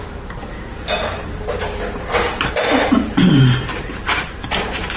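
Close-miked drinking from a glass soda bottle, then several short clicks and taps as the glass bottle and its screw cap are handled, with a brief breathy sound about two and a half seconds in.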